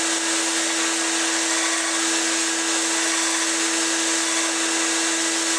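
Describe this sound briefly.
Bench power tool running with a steady motor hum and a high hiss while a stainless steel knife blank is fed against its narrow moving band to shape the blade profile.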